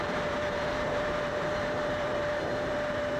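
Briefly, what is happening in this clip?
Small 50mm electric ducted-fan model jet in flight, heard from its onboard camera: a steady rushing of fan and airflow with a constant whining tone.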